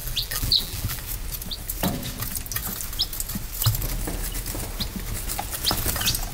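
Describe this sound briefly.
Baby poultry (chicks, ducklings and a turkey poult) giving short, soft peeps now and then, with light scratchy taps of their feet and beaks, over a steady low rumble of wind and a heater.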